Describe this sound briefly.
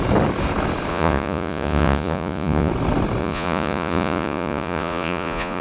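A truck engine idling steadily under the work, with a few light metallic clicks of an adjustable wrench on a snow plow's hydraulic hose fitting.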